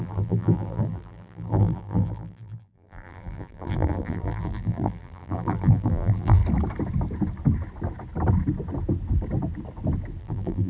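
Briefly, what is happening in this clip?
A kayak on choppy water: water slapping and sloshing against the hull, with many irregular knocks from the boat and its fittings.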